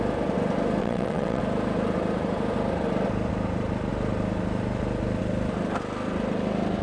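Small gasoline engine running steadily with an even, unchanging hum.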